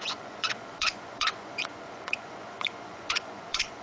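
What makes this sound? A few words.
budgerigar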